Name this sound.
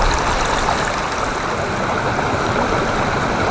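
stream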